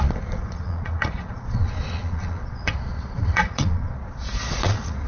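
Irregular short clicks and taps from hands working drip tubing in a cut PVC sprinkler pipe set in wet soil, about half a dozen in all.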